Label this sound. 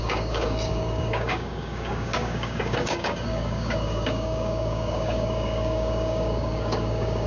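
diesel engine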